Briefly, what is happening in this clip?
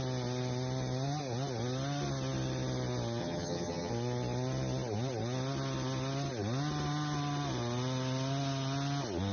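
Small two-stroke New Paxton mini chainsaw cutting into the trunk of a jengkol tree.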